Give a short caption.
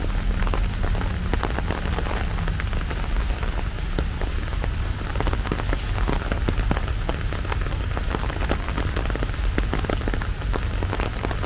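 Steady rain falling, with a constant patter of sharp drop hits over a low rumble.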